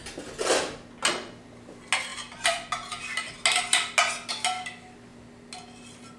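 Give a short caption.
Metal spatulas clanking and scraping on a steel teppanyaki griddle.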